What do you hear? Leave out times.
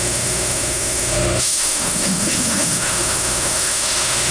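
CNC plasma cutter's torch hissing steadily while it works 3/16-inch steel plate over a water table.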